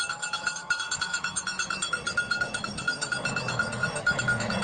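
A cowbell shaken quickly, many rapid ringing clangs, as a spectator greets an approaching car. Near the end a rally car's engine starts to come up underneath.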